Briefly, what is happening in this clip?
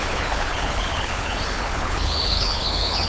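Steady outdoor noise of a shallow creek flowing, with a low rumble underneath.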